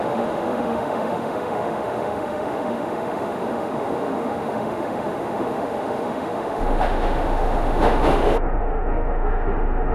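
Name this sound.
train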